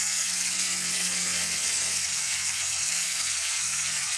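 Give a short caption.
Chicken pieces sizzling in a hot aluminium wok, a loud steady hiss, with a few knocks and scrapes of a metal spatula stirring them against the pan.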